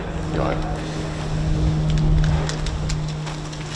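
A vehicle engine running steadily at a low pitch, over a rumble that swells near the middle and then eases.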